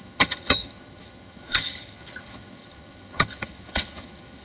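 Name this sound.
wood chopping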